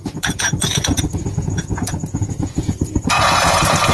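A fork clinks against a glass bowl as a shami kabab patty is dipped in beaten egg. About three seconds in, a sudden steady sizzle starts as the egg-coated patty goes into hot oil on an iron pan.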